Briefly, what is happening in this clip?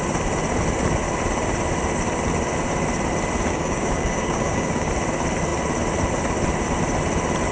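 Steady helicopter engine and rotor noise heard from aboard the aircraft, with a constant high whine over it.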